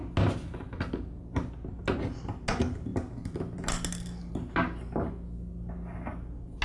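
Small metal clicks and clinks, a dozen or so at irregular intervals, as a screwdriver pries the C-clip off the plunger shaft of a Ryobi 132R string trimmer's bump head and the plunger parts are handled.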